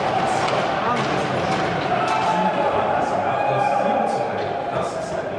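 Ice hockey rink sound: indistinct crowd voices echoing in the arena, with irregular sharp knocks and clacks of sticks, puck and boards.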